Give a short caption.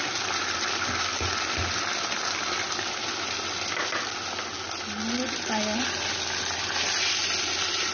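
Raw chicken pieces in barbecue-sauce marinade frying in a nonstick pan: a steady sizzle with a few soft knocks.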